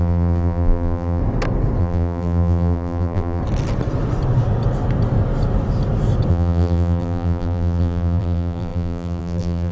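A car driving slowly along a country lane, heard from inside the cabin: steady low engine and tyre rumble, with a couple of sharp clicks about one and a half and three and a half seconds in.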